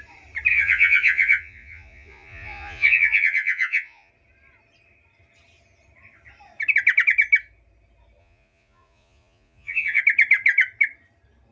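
Yellow-vented bulbul (trucukan) singing: four phrases of fast repeated notes, each about a second long, a few seconds apart.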